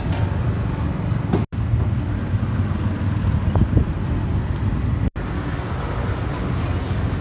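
Outdoor street ambience: a steady low rumble of passing traffic with indistinct voices, broken twice by a split-second dropout.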